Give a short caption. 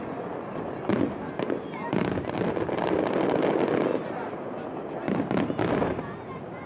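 Aerial firework shells bursting in quick succession, a string of sharp bangs and crackle.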